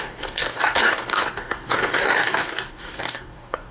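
Plastic bag of soft-plastic fishing worms crinkling in the hands as it is opened, in irregular bursts for about three seconds, loudest about a second in, then a single small click near the end.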